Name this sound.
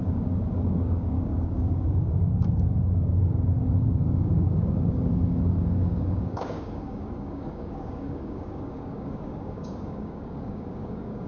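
engine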